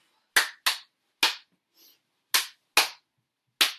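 Six sharp, loud smacks of hands striking skin, in irregular pairs and singles over about three seconds.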